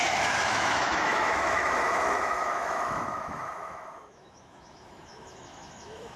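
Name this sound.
train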